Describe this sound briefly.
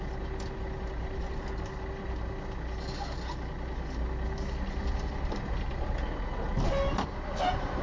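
Semi-truck engine and road noise, loud and dense while driving up the highway.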